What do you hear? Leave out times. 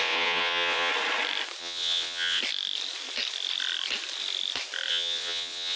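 Night ambience of frogs calling.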